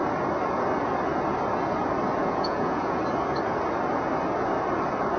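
Steady roar of an airliner cabin in flight, the even drone of jet engines and rushing air, with a couple of faint clinks about halfway through.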